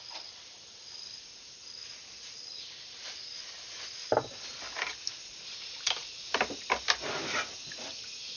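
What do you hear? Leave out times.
Dishes being washed by hand in a basin of water: light splashing and scrubbing.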